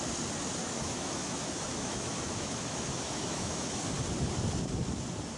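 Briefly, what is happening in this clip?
Creek water rushing and splashing over rocks in a steady hiss, with wind buffeting the microphone.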